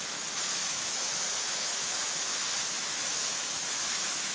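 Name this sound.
soda blaster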